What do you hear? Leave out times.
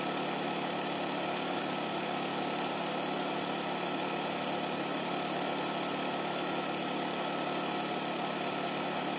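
A small motor or engine running steadily, a constant hum with several held tones over a hiss.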